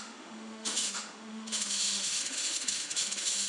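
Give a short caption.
MIG welder striking the arc on a thin steel muffler casing.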